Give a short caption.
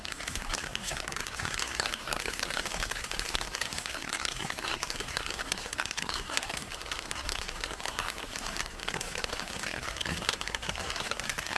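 Steady rain falling, an even hiss thick with small drop ticks, with a few soft low knocks scattered through it.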